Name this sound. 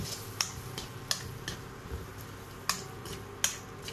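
spoon on pan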